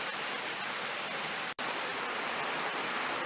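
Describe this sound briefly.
Small waterfall of three thin streams splashing into a shallow, rocky pool.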